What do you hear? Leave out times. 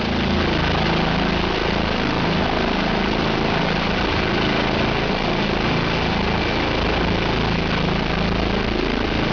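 Rescue helicopter's turbine and rotor running continuously, slowly growing louder.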